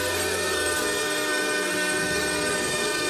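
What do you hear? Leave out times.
CNC router spindle whining steadily while its cutter carves a wooden column turning on the rotary axis, with continuous cutting noise. The level holds even throughout.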